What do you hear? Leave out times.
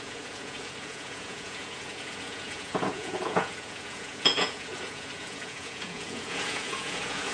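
Mutton and tomatoes sizzling in a large aluminium stock pot while a wooden spoon stirs and scrapes through them.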